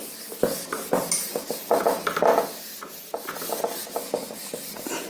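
Handheld whiteboard eraser wiping marker off a whiteboard: a run of irregular rubbing strokes, the strongest a little over one and a half seconds in.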